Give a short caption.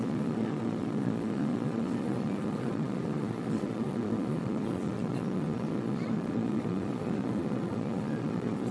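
Airbus A320 in flight heard from inside the cabin beside the wing engine: a loud, steady jet-engine and airflow rumble that stays even throughout.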